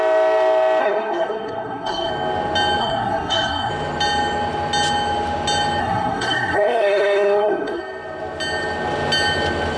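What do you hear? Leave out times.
Approaching freight train's lead diesel locomotive blowing its multi-chime air horn in two long blasts, a short one and a long one, the grade-crossing signal. Between the blasts the locomotives' diesel engines rumble, growing louder as the train nears.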